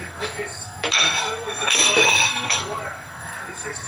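Kitchen dishes and utensils clinking and clattering in two bursts, one about a second in and a longer one around two seconds, each leaving a short metallic ringing.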